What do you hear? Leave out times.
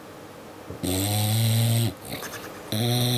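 English Bulldog snoring in its sleep.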